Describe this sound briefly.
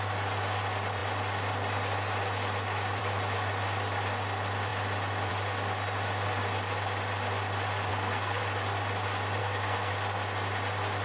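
Metal lathe running steadily with a strong low hum.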